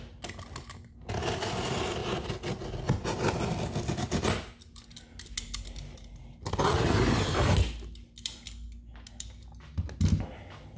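A utility knife cutting through packing tape on a cardboard box, in two stretches of rough cutting: a longer one of about three seconds, then a short one just past halfway. Scattered clicks and taps of the knife and hands on the box come between them and near the end.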